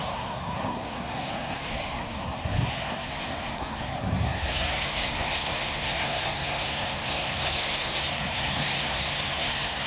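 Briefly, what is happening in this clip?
Manganese dioxide–aluminium thermite burning slowly in a clay flower pot.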